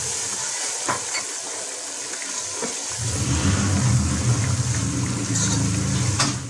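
Nihari spice paste sizzling and frying in a non-stick pot just after a splash of water, with a spatula stirring and scraping through it; the water is cooking off as the masala is fried so it doesn't burn. A low hum runs underneath, and the sound drops out for a moment near the end.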